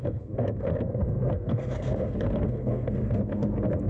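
Water splashing and sloshing as fish are lifted out of a bass boat's live well into a plastic weigh bag, with many short splashes and knocks over a steady low machine hum.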